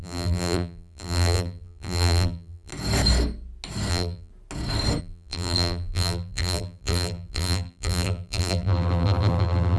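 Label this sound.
metal file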